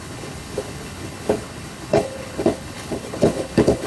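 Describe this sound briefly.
A small screwdriver working at a stubborn screw gives faint, irregular clicks and scrapes.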